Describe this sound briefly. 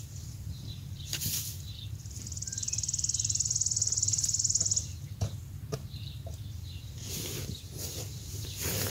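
Soft scrapes and taps of a shovel and gloved hands working loose garden soil and pulling weeds, over a steady low hum.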